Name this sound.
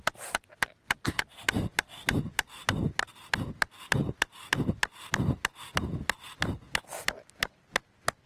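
wooden stake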